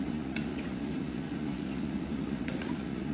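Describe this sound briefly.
A metal spoon stirring a thin liquid dressing in a ceramic bowl, with a few light clinks against the bowl over a steady low hum.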